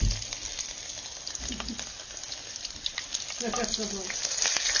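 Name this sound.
frying meat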